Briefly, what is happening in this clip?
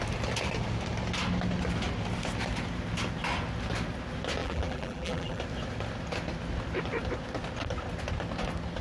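Chickens pecking and moving about a phone on straw bedding: irregular sharp taps and knocks with rustling, over a steady low hum.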